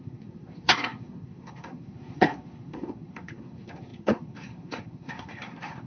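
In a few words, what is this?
household items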